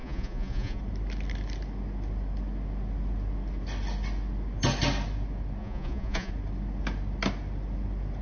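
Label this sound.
spoon and tray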